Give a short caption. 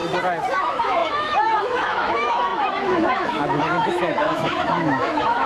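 A crowd's chatter: many voices talking at once, overlapping without pause.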